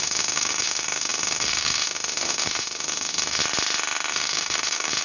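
High-voltage output of an automotive ignition coil pack charging a homemade CD-spindle capacitor and sparking. It makes a steady high-pitched crackling hiss broken by many irregular small snaps.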